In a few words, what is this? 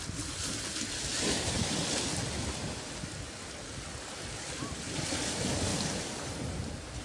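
sea waves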